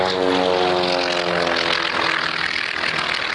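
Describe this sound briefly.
North American T-28 Fennec's nine-cylinder Wright radial engine and propeller running in a low pass.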